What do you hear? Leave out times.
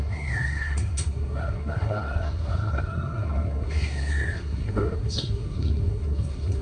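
A few faint animal calls.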